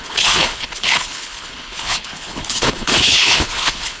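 Small folding shovel's metal blade scraping and digging into hard-packed snow in several separate strokes, clearing snow from under a stuck car whose tyres were spinning.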